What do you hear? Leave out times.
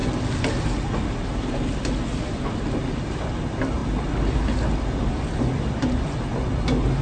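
Vegetables in sweet and sour sauce quietly sizzling and simmering in a granite-coated wok as the sauce thickens, stirred with a wooden spatula that scrapes and taps the pan a few times.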